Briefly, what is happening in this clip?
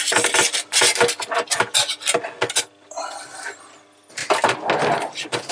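Hands working a replacement rubber sump seal into the plastic sump of a dishwasher's stainless steel tub: irregular bursts of clicking, scraping and light clattering against metal and plastic, broken by short pauses.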